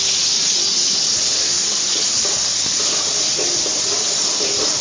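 Finely chopped onions sizzling in hot oil with cumin in a steel kadai: a steady hiss of frying.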